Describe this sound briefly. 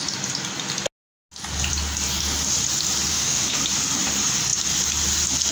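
Thin cassava chip slices deep-frying in hot oil: a steady bubbling sizzle scattered with small crackles.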